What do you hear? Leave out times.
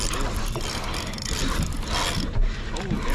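Fishing reel working line under a fish, with a rapid mechanical clicking from its gears.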